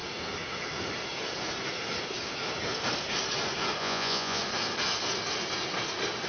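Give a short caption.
Long freight train of covered goods wagons rolling past on the rails, wheels clicking over the track.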